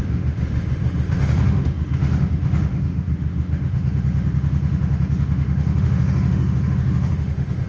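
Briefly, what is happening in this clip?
V-twin cruiser motorcycle engine running at a fast, steady idle just after a cold start.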